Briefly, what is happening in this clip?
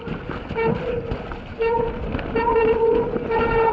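Mountain bike disc brakes honking on and off in wet conditions: a steady droning tone at the same pitch each time it sounds. Under it run the rattle and knocks of the bike and tyres over a rough, muddy trail.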